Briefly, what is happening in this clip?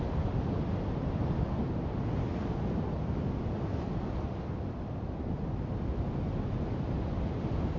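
Ocean waves breaking against a rocky shoreline and pouring off the rock ledges in a continuous rush of surf.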